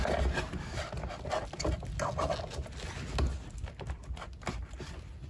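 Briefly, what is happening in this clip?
Plastic fork scraping and tapping in an opened metal can of shredded beef and spreading the meat onto a flour tortilla: scattered short scrapes and clicks with soft crinkling.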